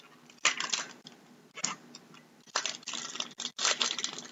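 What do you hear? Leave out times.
A gold foil Yu-Gi-Oh! Gold Series 4 booster pack being torn open and crinkled by hand.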